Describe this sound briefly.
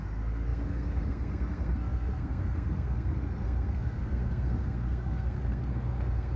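Outboard motor of a launch running steadily at cruising speed, with water wash and wind on the microphone; the engine note shifts a couple of times.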